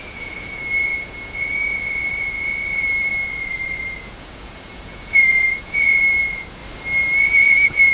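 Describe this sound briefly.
A person whistling.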